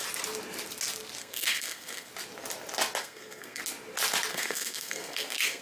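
Plastic wrapping and packing tape crinkling in irregular bursts as a tape-wrapped bundle is handled.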